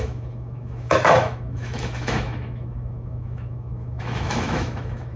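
A bag of potting soil being handled and opened, with bursts of crinkling and rustling; the loudest, sharpest crackle comes about a second in.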